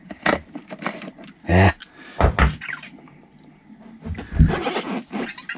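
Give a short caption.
Hand-work on a workbench: scattered clicks, taps and light rattles of plastic and small metal parts as a wheel is fitted back onto an RC truck's front hub, with a few brief louder knocks.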